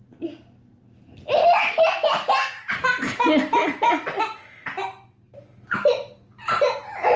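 A child laughing hard in rapid pulses, in two long fits: one starting about one and a half seconds in, and another near the end.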